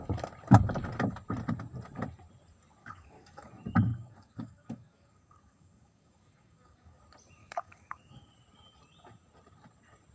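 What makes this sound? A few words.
boat paddle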